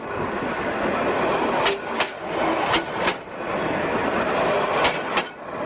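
Passenger train carriages rolling directly overhead, heard from between the rails: a steady rumble of steel wheels with sharp clacks in pairs as each bogie's wheelsets cross a rail joint. The sound falls away near the end as the last carriage clears.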